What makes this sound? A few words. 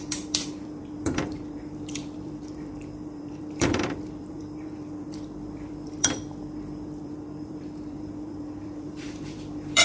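cutlery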